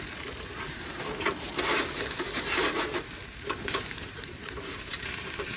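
Skewered sucuk sausage, mushrooms and peppers sizzling over a charcoal grill, a steady hiss with scattered sharp crackles.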